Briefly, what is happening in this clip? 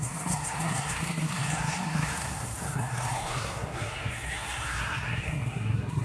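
Engine running with a low drone that swells and fades several times, over faint background voices.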